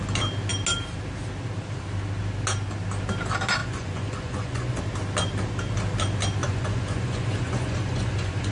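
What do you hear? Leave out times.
Metal spoon clinking and tapping against small glass bowls as a sauce is poured and stirred, in short irregular clinks.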